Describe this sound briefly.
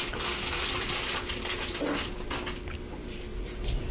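Oil sizzling steadily in a wok as kikiam fries over a lowered gas flame, with the crinkle of a plastic bag as frozen fishballs are pulled apart.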